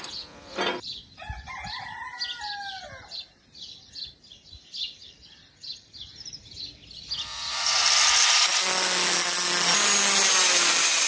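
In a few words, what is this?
hammer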